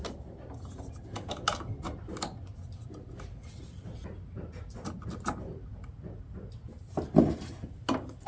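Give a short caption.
Light clicks and knocks of an electrical cord and plug being handled, plugged in and fed through a hole in wooden barn boards, over a low rumble.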